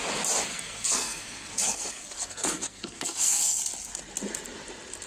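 Footsteps crunching on loose beach pebbles, a few irregular steps a second, over a steady hiss.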